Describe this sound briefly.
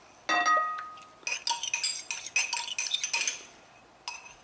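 A metal spoon clinks and scrapes against a small glass cup and a glass mixing bowl while the dissolved yeast is scraped out.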